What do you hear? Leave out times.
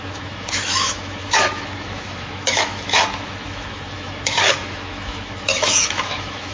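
Minced pork sizzling in oil in a wok while a utensil stirs it, scraping and knocking against the pan at irregular intervals, a few of the strikes ringing briefly.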